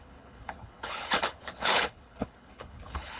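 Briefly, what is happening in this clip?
Cordless drill-driver running in short bursts while driving screws into a chainsaw.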